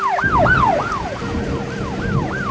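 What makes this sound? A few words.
siren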